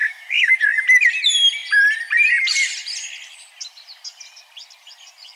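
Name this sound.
songbird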